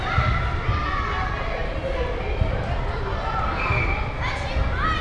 Brillschoul, Rue Zénon Bernard, Esch-sur-Alzette, Luxemburg - schoolyard ambience
Schoolyard of Brillschoul, break, early afternoon
(Sony PCM D50, Primo EM272)